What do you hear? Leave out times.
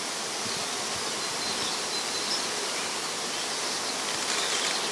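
Honey bees foraging in flowering black locust trees, a steady faint buzzing hum of many bees.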